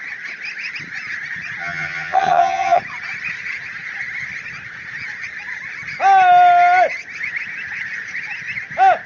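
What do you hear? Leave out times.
A huge flock of white domestic geese honking and gabbling together in a dense, continuous din. Louder single honks stand out from it now and then, about eight in all, three of them short and in quick succession.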